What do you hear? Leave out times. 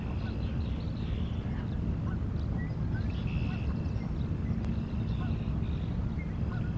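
Birds calling repeatedly in short, high calls that come in runs of several, over a steady low rumble.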